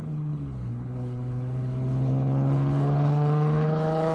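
Turbocharged Nissan 370Z's 3.7-litre V6 accelerating on its new downpipe exhaust, heard from inside the cabin. Its note climbs steadily in pitch, with a sharp drop right at the start and again near the end, as with upshifts. The exhaust sound sits at the back of the car rather than droning in the cabin.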